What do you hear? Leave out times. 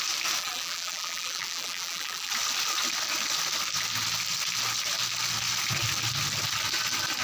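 Steady rain falling, a dense even patter of drops on wet ground.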